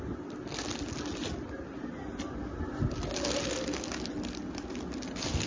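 Clear plastic bags around stuffed toys crinkling as a hand handles them, in two main spells, one about a second in and another from about three seconds on, with scattered crackles between.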